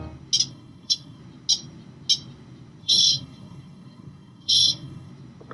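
American pika giving a long call, the call typically made by males. It is a run of short, high, squeaky notes a little over half a second apart. Near the end the pace slows into two longer, descending notes.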